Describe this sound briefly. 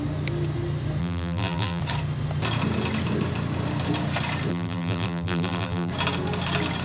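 Hand chain hoist lowering a heavy cast cylinder casing.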